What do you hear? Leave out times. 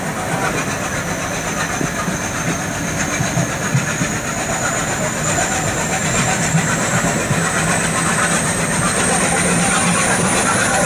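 Diesel-hauled passenger train running on the rails, heard from on board: a steady low rumble with scattered knocks of wheels over rail joints. A thin high whine climbs slowly in pitch as the sound grows gradually louder.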